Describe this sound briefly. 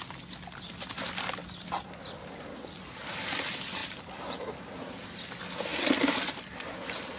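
Hands crushing and crumbling dry, dusty clumps.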